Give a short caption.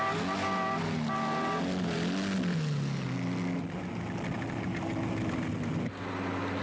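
Porsche 356's air-cooled flat-four engine running hard, its pitch rising and falling through gear changes.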